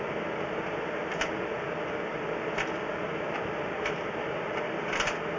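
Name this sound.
machine hum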